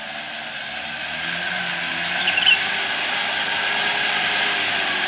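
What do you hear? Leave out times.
The engine of a loaded 1991 Chevrolet pickup, working up a muddy forest track and growing steadily louder as it approaches, its revs rising and falling.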